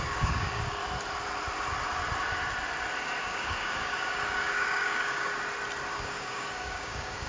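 Union Pacific 844, a 4-8-4 steam locomotive, approaching at a distance: a faint, steady rumble and hiss with no distinct beat.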